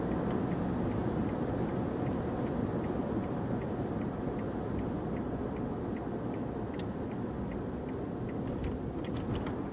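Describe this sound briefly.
Steady engine and tyre road noise heard inside a car's cabin while driving at highway speed.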